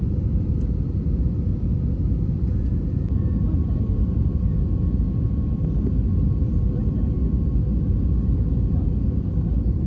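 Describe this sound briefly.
Steady low rumble of engine and airflow noise inside an Airbus A320 cabin in flight.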